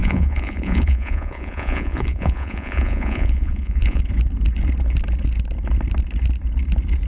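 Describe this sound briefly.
Wind noise buffeting an action camera's microphone as a cyclocross bike rides at speed over rough grass and mud, with scattered clicks and knocks from the bike rattling over the bumps.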